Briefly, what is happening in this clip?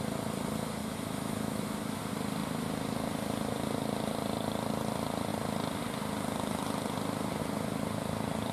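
Engines of wooden fishing boats running steadily as they motor through the surf, with a dense low drone.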